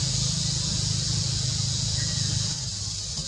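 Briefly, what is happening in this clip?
Steady, high-pitched drone of an insect chorus, with a faint low rumble underneath.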